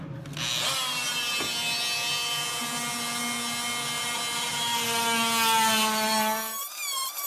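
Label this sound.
oscillating multi-tool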